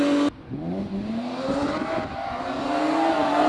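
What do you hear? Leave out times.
BMW E30 and E36 hillclimb race cars' engines revving hard through corners, the pitch climbing and dropping again and again with throttle and gear changes, with some tyre squeal. Several separate passes are cut together, with abrupt breaks between them.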